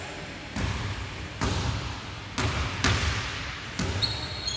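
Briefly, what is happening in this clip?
Basketball bouncing on a wooden gym floor.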